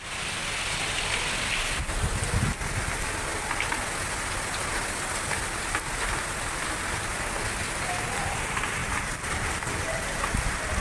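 Heavy rain pouring down in a strong windstorm, a steady hiss with the wind buffeting the microphone in low rumbling gusts twice, the stronger one near the end.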